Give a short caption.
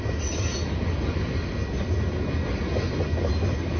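Loaded covered hopper cars of a grain train rolling past close by, coasting downgrade: a loud, steady rumble of steel wheels on rail with clickety-clack over the joints. Short high-pitched wheel squeals come and go throughout.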